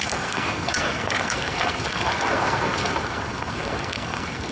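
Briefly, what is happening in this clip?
Split wooden kindling sticks clacking and knocking together as they are stacked by hand into a fire lay, in irregular clusters of sharp taps. A steady faint hiss runs underneath.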